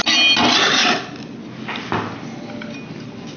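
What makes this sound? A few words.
knife chopping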